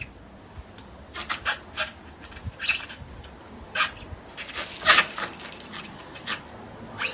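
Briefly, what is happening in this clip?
BMX bike knocking and clattering against a wooden stand it is not strapped to: irregular sharp knocks.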